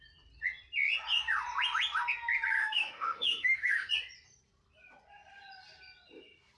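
White-rumped shama (murai batu) singing loudly: a dense burst of varied whistled phrases with quick falling notes from about half a second in, lasting some four seconds, then softer scattered notes.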